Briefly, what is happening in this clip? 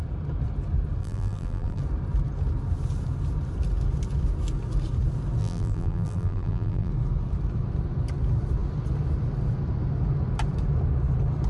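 Steady low rumble of a car's engine and tyres, heard from inside the cabin while driving on a wet road. A few short, sharp clicks come scattered through it.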